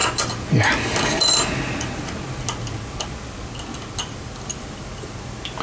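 Small steel transmission parts (a retaining washer, clips and gears) clicking and clinking as they are handled and fitted onto a gearbox shaft. There are a few sharp clicks in the first second and a half, the loudest a bright metallic clink that rings briefly, then only sparse faint ticks.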